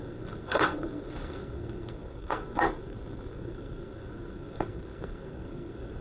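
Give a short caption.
Sharp metallic clacks from handling a Brazilian M954 Mauser bolt-action rifle.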